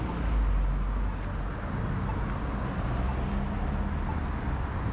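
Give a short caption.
Road traffic passing through a city intersection: car and pickup truck engines and tyre noise.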